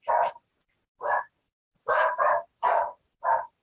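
A small dog barking in the background: about six short, sharp barks spread unevenly across the few seconds, two of them close together near the middle.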